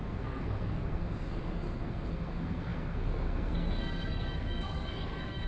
Neili Station, Taoyuan - Station hall
Station hall, Broadcast station message, Sony PCM D50 + Soundman OKM II
桃園縣, 中華民國